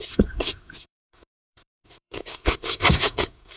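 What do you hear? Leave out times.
Stiff-bristled plastic dish brush scrubbing wet wooden boards in quick back-and-forth strokes.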